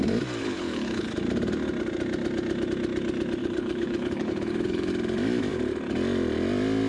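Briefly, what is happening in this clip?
2019 KTM 300 XC two-stroke dirt bike engine being ridden hard, its revs rising and falling constantly as the throttle is worked.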